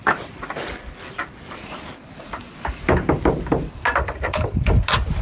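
Knocks and clatter against the wooden rails of a calf pen as someone goes in through it, then footsteps and rustling in hay from about halfway, with rumbling bumps of a handheld camera being jostled.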